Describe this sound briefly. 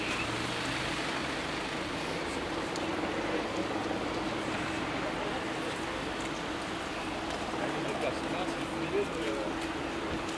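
City street traffic on wet pavement, with a steady engine hum running throughout and scattered indistinct voices.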